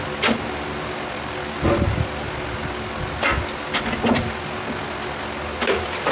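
Scattered sharp knocks and clicks, some with a short ring, from a large ceramic tile being handled and tapped on a worktop, over a faint steady hum.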